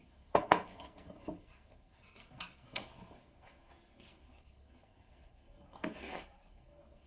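Metal fork clinking and scraping against a ceramic plate: two sharp clinks about half a second in, two more around three seconds in, then a brief softer noise near the end.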